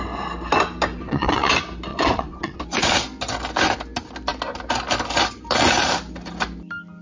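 Ceramic bowls clinking as they are stacked on a cupboard shelf, then metal forks clattering against each other as they are dropped into a cutlery holder, in a quick run of clinks densest in the middle. The clatter stops shortly before the end.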